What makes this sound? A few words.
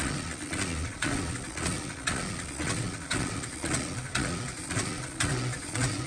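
locomotive air pump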